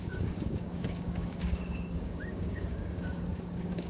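A steady low hum runs throughout, with scattered soft clicks and a few short, faint, high chirps spaced a second or so apart.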